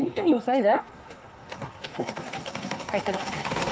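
Usha sewing machine set running fast, its needle mechanism making a rapid, even clatter that grows louder over the last three seconds. It has just been oiled and is stitching over a waste cloth to work off the excess oil, and it sounds normal.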